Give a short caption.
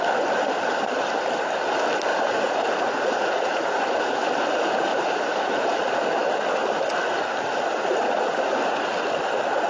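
Steady rush of flowing water, like a small stream running near the bank, with a few faint clicks.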